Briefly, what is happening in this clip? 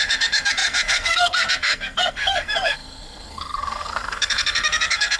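Laughing kookaburra call: long runs of rapid, chattering notes.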